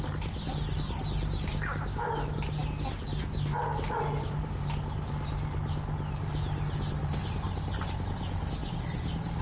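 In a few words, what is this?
chicken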